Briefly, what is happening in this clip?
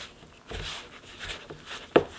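Spatula folding stiff butter-and-flour dough in a mixing bowl: soft scraping and squishing with irregular light knocks of the spatula against the bowl.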